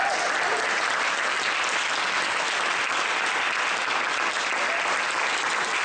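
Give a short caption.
Audience applauding, breaking out suddenly and holding a steady, dense clapping.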